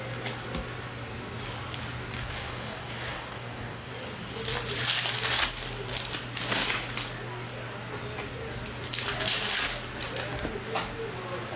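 Foil trading-card pack wrappers being torn open and crinkled, in two loud tearing bursts about four and a half and nine and a half seconds in, with smaller crinkles between, over a steady low hum.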